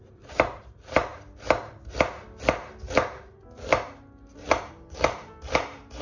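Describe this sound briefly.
Kitchen knife slicing a red onion on a bamboo cutting board.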